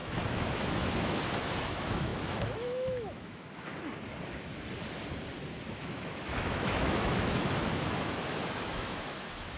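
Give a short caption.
Ocean surf breaking on the beach in repeated surges that rise and fall.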